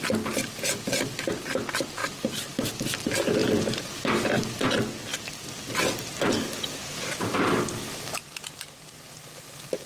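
Hot oil in a pot sizzling and crackling as spoonfuls of hush puppy batter are dropped in to deep-fry, with frequent sharp pops. The crackling eases near the end.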